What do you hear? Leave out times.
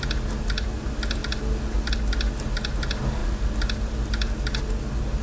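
Laptop chiclet keyboard being typed on, fast runs of keystrokes broken by short pauses, as in a touch-typing drill. A low steady hum sits underneath.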